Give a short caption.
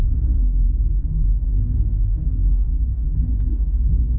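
Steady low road rumble inside a moving car's cabin, engine and tyre noise at an even level as the car drives along.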